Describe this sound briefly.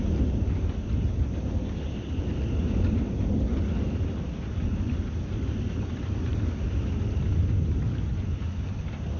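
Rolling thunder from a lightning storm: a deep, continuous rumble that swells and fades several times, over steady rain.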